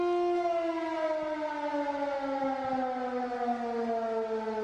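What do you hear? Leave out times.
A siren sounding.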